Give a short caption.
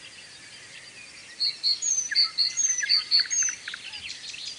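Dawn chorus: several songbirds singing over one another.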